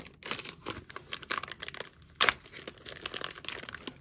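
Clear plastic packaging bag crinkling and crackling as hands pull and work it open, the bag being stiff to open, with one sharp, loud crackle about two and a half seconds in.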